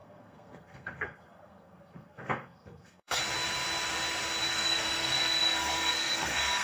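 A few light wooden knocks as pallet slats are handled, then, about three seconds in, a cordless DeWalt drill starts boring into a pallet board. The drill runs as a steady motor whine with the bit cutting wood, the loudest sound.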